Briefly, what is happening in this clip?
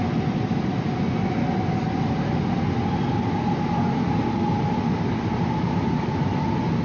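AnsaldoBreda P2550 light rail car running along the line, heard from inside the car.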